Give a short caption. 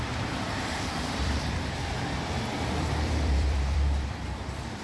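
Street traffic on a wet road: a steady hiss of tyres on wet pavement.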